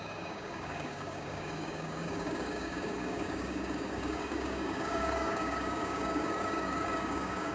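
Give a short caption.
Drilling machine running a freshly hand-sharpened 3/8-inch twist drill into a metal block.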